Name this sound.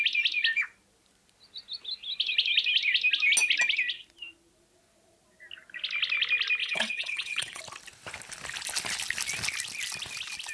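bird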